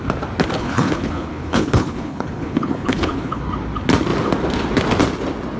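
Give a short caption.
Fireworks going off in the sky.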